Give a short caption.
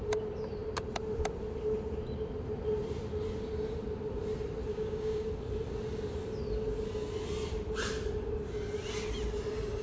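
GEPRC Cinelog 35 FPV drone's motors and propellers humming steadily.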